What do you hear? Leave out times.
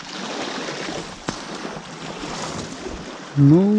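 Steady outdoor noise of wind on the microphone with a few faint knocks.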